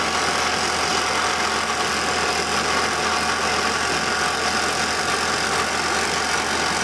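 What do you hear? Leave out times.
Montabert HC170 hydraulic top-hammer rock drill hammering steadily as it drills down into rock, together with the drilling rig's engine running. The sound is loud and even, with no pauses.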